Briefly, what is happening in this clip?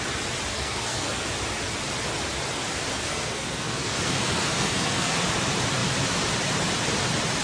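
Steady roar of a waterfall heard close up, a dense rushing hiss across all pitches.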